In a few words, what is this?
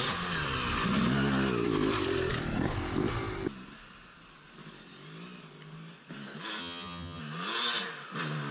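dirt bike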